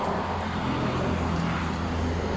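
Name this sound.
traffic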